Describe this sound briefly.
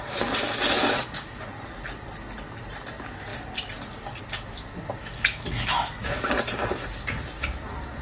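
Noodles in broth being slurped, a few long wet slurps.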